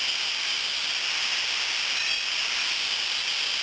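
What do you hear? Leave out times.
A loud, steady hiss.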